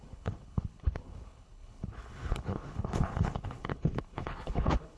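Handling noise from a phone being moved about: irregular sharp knocks and clicks with rubbing and rustling between them, thickest from about two seconds in.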